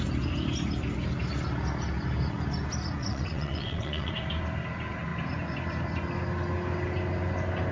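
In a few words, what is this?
engine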